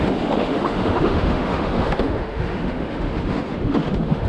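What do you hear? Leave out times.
Mountain bike tyres splashing through a shallow stream ford and rattling over loose stones, with many short clicks and knocks from the bike, under wind noise on the microphone.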